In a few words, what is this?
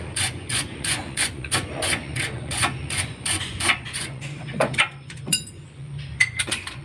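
ratchet wrench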